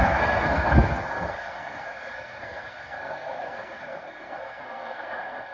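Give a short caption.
Class 57 diesel locomotive's EMD V12 engine drones as it passes at speed hauling an unpowered Class 47 and two coaches.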